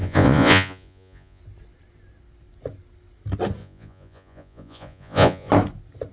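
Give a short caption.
Irregular handling noises: short knocks, clicks and rustles of power cords being moved on a desk and the buttons of a plug-in energy meter being pressed, in several brief clusters with quiet gaps between.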